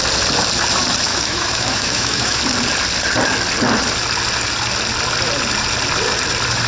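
Whole chicken deep-frying in a vat of hot oil: a steady hissing sizzle, with two short knocks about three and a half seconds in.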